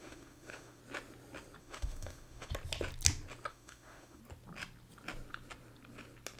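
Close-up chewing and crunching of a mouthful of coleslaw, with many small wet clicks and smacks. A low dull bump of handling comes between about one and a half and three seconds in.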